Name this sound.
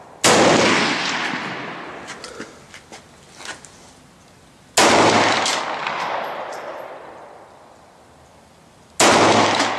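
gunshot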